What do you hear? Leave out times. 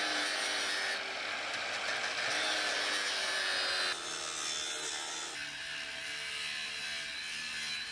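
Corded angle grinder cutting into the steel casing of a concrete-filled safe: a loud, gritty rasp from the cutting disc over the motor's wavering whine.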